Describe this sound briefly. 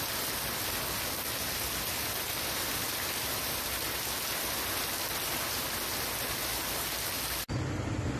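Heavy rain pouring down in a steady, even hiss.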